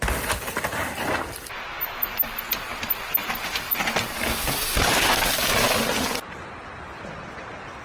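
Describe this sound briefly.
Mountain bikes riding rough, loose trail: tyres crunch and skid over dirt and rock, with sharp clacks and rattles from the bikes. It comes in three passes.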